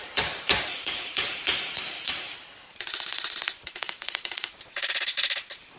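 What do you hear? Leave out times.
Hand tools working a small steel part off the mincer's locking piece, which is clamped in a vise.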